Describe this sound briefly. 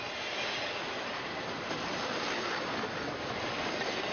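Double-stack intermodal freight cars rolling past at speed: a loud, steady rumble and rattle of steel wheels over the rails, clattering over the joints and swelling as each car goes by.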